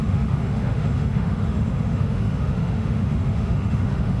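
Steady cabin noise inside a Boeing 737-800 descending on approach: a low, even rumble of its CFM56-7B turbofan engines and the air rushing past the fuselage.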